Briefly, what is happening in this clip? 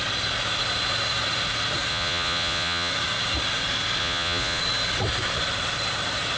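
Creality Falcon2 22 W laser engraver running an engraving job on plywood: a steady whir and hiss with a high, even whine, and a few faint clicks.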